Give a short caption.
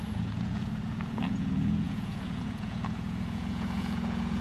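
Engine and cut-off exhaust of a 2019 Toyota Highlander running as it crawls along a rocky dirt trail, the engine note rising and falling with the throttle, with occasional small knocks.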